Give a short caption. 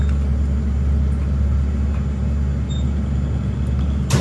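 Steady low hum, with a few faint light clicks as small watch parts are handled.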